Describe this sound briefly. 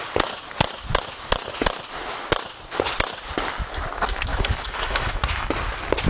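Rapid CZ 75 pistol fire during a practical-shooting stage: a dozen or more sharp shots, irregularly spaced, several in quick pairs, with short gaps between strings.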